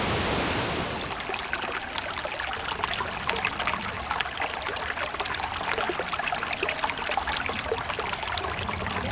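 Shallow rocky creek faintly babbling and trickling over stones, a fine continuous splashing that comes in about a second in after a faint steady hiss.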